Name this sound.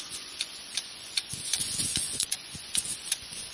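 clock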